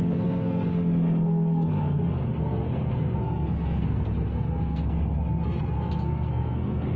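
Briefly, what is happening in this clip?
Transjakarta bus in motion, heard from inside the cabin.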